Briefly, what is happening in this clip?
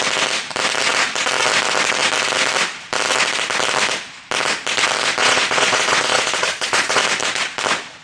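Ground fireworks crackling.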